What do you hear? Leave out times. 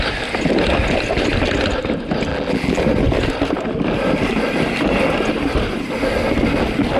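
Mountain bike riding fast down a dirt forest trail: tyres rolling over dirt and roots, with the bike clattering and knocking over the bumps.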